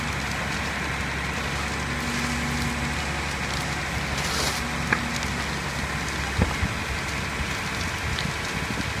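A fully engulfed burning house crackling steadily, with a couple of sharp pops a little past halfway, over the hiss of a fire hose stream and a low steady engine drone from the fire apparatus.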